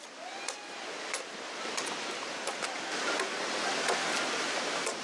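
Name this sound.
wood chopping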